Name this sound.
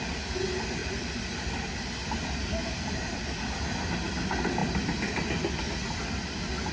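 freight train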